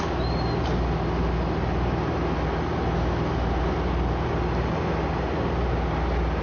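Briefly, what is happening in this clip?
Diesel engines of Hitachi demolition excavators running steadily, a deep continuous drone with a few faint clicks and knocks over it.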